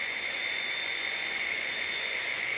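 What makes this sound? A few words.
pressure washer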